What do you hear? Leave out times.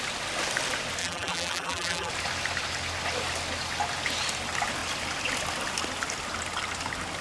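Small creek trickling and flowing steadily.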